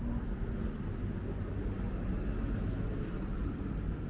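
Steady hum of city street traffic: scooters, cars and buses running at a busy intersection.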